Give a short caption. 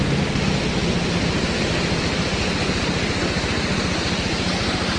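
A vehicle engine running steadily under a constant hiss of road and wind noise, with a fast, even low throb.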